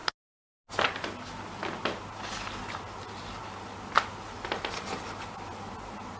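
Paper templates and leather pieces being handled on a cutting mat: light rustling and scattered soft ticks and taps, the sharpest about three and a half seconds in. The sound drops to dead silence for about half a second just after the start.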